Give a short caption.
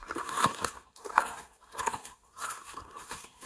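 Hands squishing, stretching and folding glittery homemade slime.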